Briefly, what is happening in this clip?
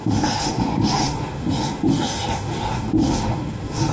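Marker pen scratching faintly on a whiteboard in short, separate strokes as letters and symbols are written.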